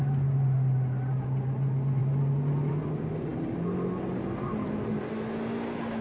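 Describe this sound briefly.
Turbocharged 2002 Hyundai Tiburon's 2.0-litre four-cylinder engine pulling hard, heard from inside the cabin.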